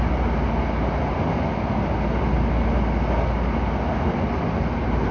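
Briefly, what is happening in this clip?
Hankyu 9000 series electric train running at speed, heard from inside the passenger car: a steady rumble of wheels on the rails and car noise.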